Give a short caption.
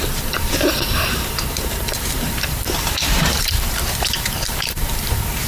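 A child chewing a mouthful of candy-coated chocolate rocks, with scattered small crunches and clicks.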